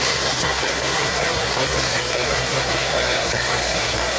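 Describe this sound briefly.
Compact tractor engine running steadily under load, driving a rear-mounted snow blower that is clearing and throwing snow; the sound grows gradually louder as the machine approaches.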